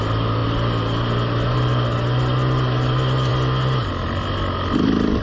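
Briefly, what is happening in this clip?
KTM 300 two-stroke enduro bike engine running on the trail at steady part throttle.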